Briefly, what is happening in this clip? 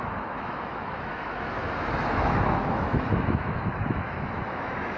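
Steady noise of road traffic, swelling several times as vehicles pass by, with wind gusting on the microphone.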